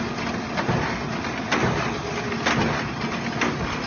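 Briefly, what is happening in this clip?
Mawag F2-1 combi slitter with automatic sheet feeder running, guillotining and roller-slitting metal sheets.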